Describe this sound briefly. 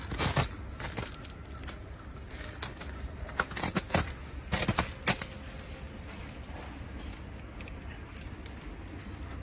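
Footsteps crunching on frozen, icy snow.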